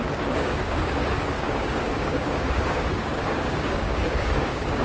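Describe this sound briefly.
Fountain jets in a pond sending up water that splashes back down, a steady rushing hiss of falling water.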